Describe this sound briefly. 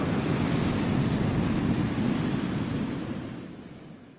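Ocean surf breaking and washing up a sandy beach, a steady rush of white water.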